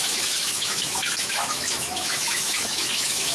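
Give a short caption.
Water poured from a plastic scoop over a wet monkey, splashing and dripping into the water of a plastic tub below, heavier in a few spells.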